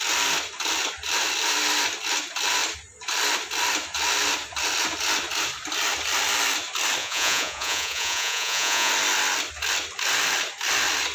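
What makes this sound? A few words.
sewing machine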